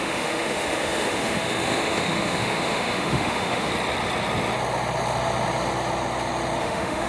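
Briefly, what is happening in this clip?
Diesel engine of an ACE 12XW pick-and-carry crane running steadily while it carries a slung bundle of steel rebar.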